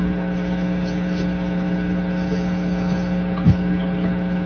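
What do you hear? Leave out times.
Steady electrical mains hum in the audio line, a low buzz made of a stack of even tones.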